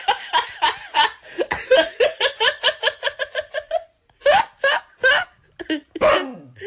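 A person laughing hard: a long run of quick, high 'ha-ha' bursts, about five a second, then a few separate laughs with short pauses near the end.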